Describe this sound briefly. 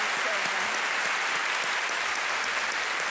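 Concert-hall audience applauding steadily.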